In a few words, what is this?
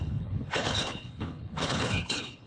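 gel blaster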